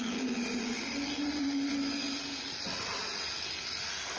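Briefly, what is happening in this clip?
A machine running steadily.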